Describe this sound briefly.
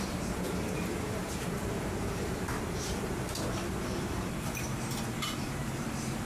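Steady low hum of kitchen equipment, with scattered light clinks of a metal spoon and ladle against an aluminium saucepan as miso tare is worked in the pan.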